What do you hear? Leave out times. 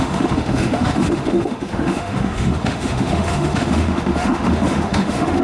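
Vintage stationary engine running, with a quick, uneven beat of firing strokes.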